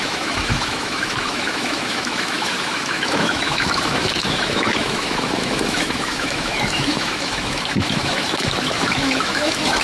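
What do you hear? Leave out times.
Small stream trickling over rocks, a steady watery hiss.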